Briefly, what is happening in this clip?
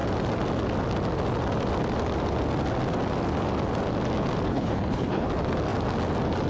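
Steady drone of a twin-engine piston airplane in flight, engine noise mixed with rushing airflow, on short final approach with the landing gear down.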